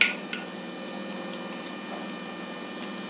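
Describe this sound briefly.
Moong dal pakodas frying in hot oil in a kadhai: a faint sizzle with a few small ticks.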